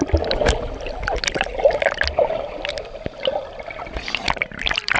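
Seawater splashing as a handheld camera goes under, then muffled underwater sound: gurgling and bubbling with many short crackling clicks, and a few louder splashing bursts near the end.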